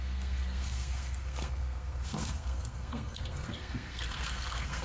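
Water dripping and trickling as spring onions are rinsed and water is tipped out of a metal cooking pot. A sharp knock comes about halfway through.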